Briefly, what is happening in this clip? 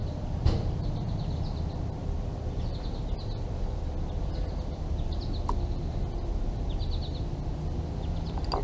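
American robin's beak pecking at a terracotta dish of live mealworms: scattered sharp clicks.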